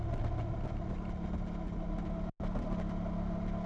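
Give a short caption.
Honda VT250F's V-twin engine running steadily under way, its note shifting in pitch a few times. The sound cuts out for an instant several times.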